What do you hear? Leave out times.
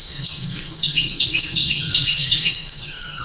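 Birds chirping and calling in short repeated phrases over a steady, high-pitched insect trill.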